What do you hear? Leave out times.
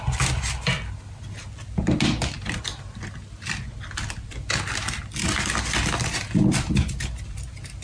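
A deck of tarot cards being shuffled by hand: a long run of quick, soft card clicks and riffling rustles, with a few heavier thumps from the deck being handled.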